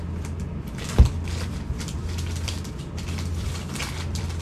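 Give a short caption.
Trading-card packs and their foil or plastic wrapping crinkling and rustling as they are handled, in irregular bursts with a few sharp taps, over a low steady hum.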